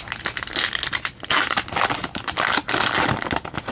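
Foil wrapper of a hockey trading-card pack being torn open and crinkled by hand, in quick irregular crackles, loudest in the middle.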